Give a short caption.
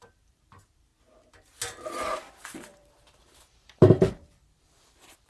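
Sheet-metal bottom cover of a Pioneer SX-82 receiver being lifted off the chassis.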